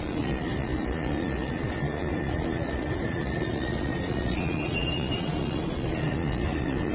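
Steady high-pitched insect chorus, crickets or similar, with a brief faint chirp about four and a half seconds in.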